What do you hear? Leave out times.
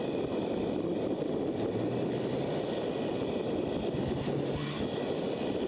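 Motorcycle engine pulling up through its revs in short rising bursts, again and again, under a constant rush of wind and road noise on the microphone.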